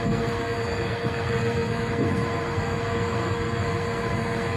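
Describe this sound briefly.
Small electric fan of a Mattel Mind Flex toy running steadily, a whirring hum that blows the foam ball up and holds it in the air.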